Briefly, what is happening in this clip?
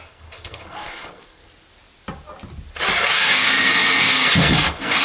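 Cordless drill driving a screw up through a drywall strip into the ceiling.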